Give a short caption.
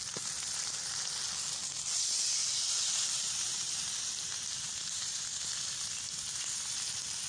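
Food sizzling steadily in hot fat as it cooks.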